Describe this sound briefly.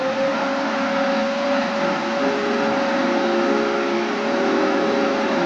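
Steady whirring motor noise with a constant whine, like a running appliance.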